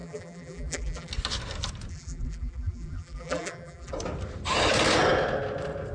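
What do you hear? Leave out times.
Wires being handled and twisted together at a heat pump's control panel: faint rustling and small clicks.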